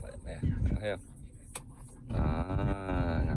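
A talk-radio broadcast plays through a car's speakers. A short word comes early, then a sharp click about one and a half seconds in, then a voice drawing out a long sound for about a second, its pitch rising and falling.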